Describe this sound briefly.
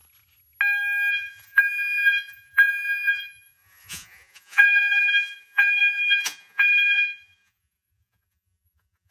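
System Sensor MASS horn-strobes sounding the fire alarm on an 800 Hz tone coded temporal code-3: repeating groups of three short beeps with a pause between groups.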